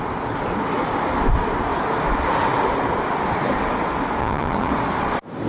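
Steady outdoor street ambience with the hum of road traffic, and a single low thump about one and a half seconds in. It cuts off suddenly near the end.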